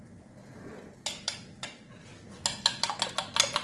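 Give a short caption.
Fork beating eggs in a ceramic bowl, a run of fast clinks against the bowl.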